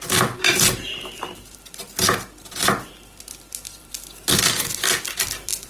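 Kitchen knife chopping a red onion on a wooden cutting board: a few separate cuts, then a quick run of cuts about four and a half seconds in.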